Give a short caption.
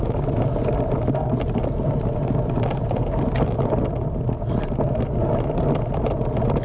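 Loud rumbling of a mountain bike riding fast over a dirt forest trail, tyre roar and rattling mixed with wind buffeting the camera's microphone.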